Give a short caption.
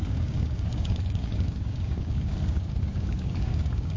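Cruiser motorcycle engine running steadily at low parade speed, heard from the rider's seat, with other motorcycles riding close around it.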